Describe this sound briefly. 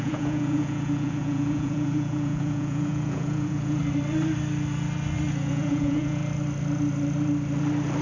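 Small petrol engine of a concrete poker vibrator running at a steady speed, driving the vibrator through its flexible shaft.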